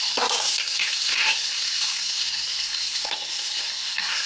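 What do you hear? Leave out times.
Cornstarch-coated yam pieces deep-frying in hot oil in an iron wok, a steady sizzle on high heat, with irregular scrapes and knocks of a metal ladle against the wok as the pieces are stirred and scooped out.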